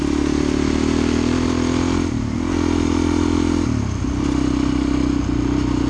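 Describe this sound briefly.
Suzuki DR-Z400 single-cylinder four-stroke engine running steadily under way, heard from on the bike, with its note dipping briefly a few times as the throttle eases.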